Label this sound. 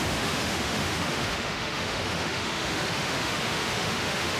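static noise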